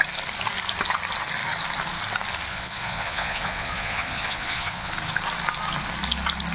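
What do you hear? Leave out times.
Rohu fish steaks shallow-frying in hot oil in an iron kadhai: a steady sizzle with fine crackling.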